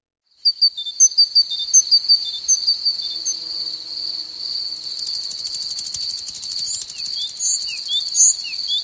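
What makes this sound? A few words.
cricket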